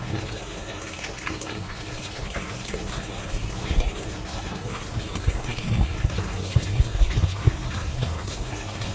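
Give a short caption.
Dolphin statue fountain splashing steadily into a garden pond.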